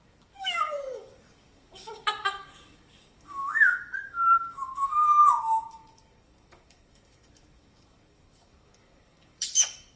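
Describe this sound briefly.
African grey parrot calling and whistling: a few short squawks, a falling call.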